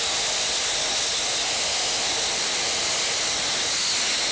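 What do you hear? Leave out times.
Homemade air-breathing jet engine with a stainless de Laval nozzle, fed by an electric blower, firing with a loud, steady rushing roar of flame and air.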